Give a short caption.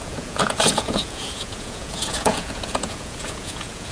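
Clear plastic binder pouches and pages rustling and tapping as they are handled and turned in a ring binder.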